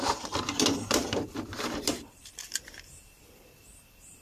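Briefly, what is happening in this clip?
Clicks and rattles of a plastic cassette tape and its clear plastic case being handled: the cassette is taken out of the case and loaded into a Sony Walkman in a few short bursts of clatter.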